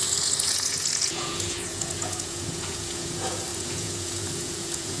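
Sliced onions, whole garlic and bay leaves sizzling steadily as they fry in hot oil in a kadai, with a few small pops. A faint low steady hum comes in after about a second and a half.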